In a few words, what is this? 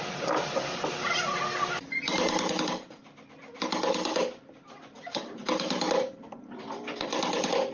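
chisel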